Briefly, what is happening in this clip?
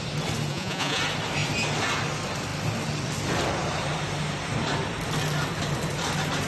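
Welding workshop machinery running with a steady low hum, broken by intermittent clanks and scrapes of steel parts being handled.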